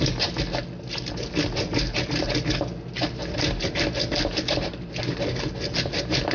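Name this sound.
citrus juicer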